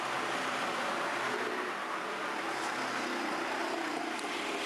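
Steady hum of street traffic, motor engines running without a break.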